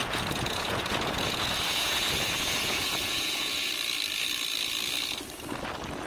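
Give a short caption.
Wind buffeting a bike-mounted camera's microphone, with tyre and road noise from a racing bicycle. There are stretches of rapid freewheel hub buzzing while the rider coasts.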